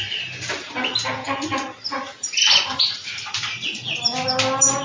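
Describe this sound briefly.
Many caged goldfinches and canaries chirping and twittering in quick, overlapping calls.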